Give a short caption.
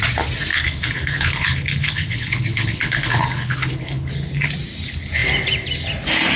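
Toothbrush bristles scrubbing a Rottweiler's teeth: a run of scratchy brushing strokes and small clicks.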